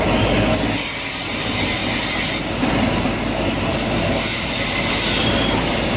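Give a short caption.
Direct Rail Services Class 57 diesel locomotive running slowly with a train of loaded timber wagons: steady diesel engine note, with the wagons' wheels running over the track.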